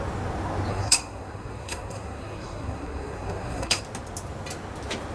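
A few sharp clicks and taps from hands working wires and small parts, the clearest about one second and four seconds in, over a steady low hum.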